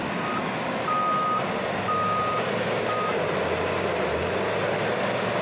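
Caterpillar wheel loader's diesel engine running, with its reversing alarm beeping four times, about once a second, before falling silent about three seconds in.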